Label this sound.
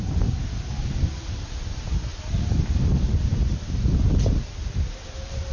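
wind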